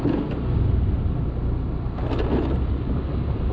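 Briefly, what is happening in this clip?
Vehicle engine and road noise while travelling through city traffic: a steady low rumble.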